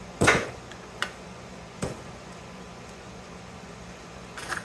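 Several knocks and clatters of heavy insulated cables with metal lugs being pulled from a variable frequency drive cabinet and set down on the workbench, the loudest about half a second in and a short cluster near the end, over a low steady hum.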